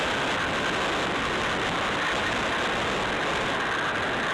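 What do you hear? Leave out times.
Loud, unbroken wind rushing over the microphone of a camera on a moving bicycle.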